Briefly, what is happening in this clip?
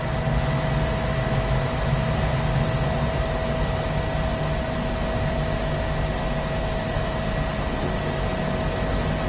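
Electric-motor-driven centrifugal seal air fan finishing its run-up.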